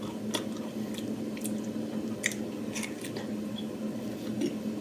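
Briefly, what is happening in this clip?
A person chewing and biting into fresh pineapple.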